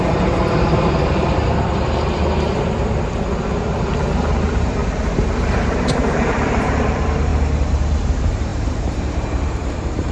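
Steady outdoor background noise: a low rumble with a soft hiss above it and no distinct events.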